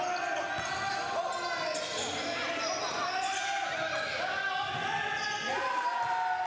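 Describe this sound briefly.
A basketball bouncing on a hardwood gym floor amid players' voices calling out, echoing in a large hall.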